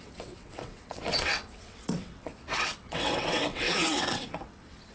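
Silent-block extractor being tightened to press a rubber bushing out of an aluminium suspension wishbone: metal rasping and creaking under heavy load, with a sharp crack about two seconds in.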